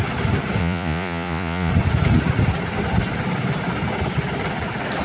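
Wind buffeting the microphone: a steady low rumble that swells and dips irregularly.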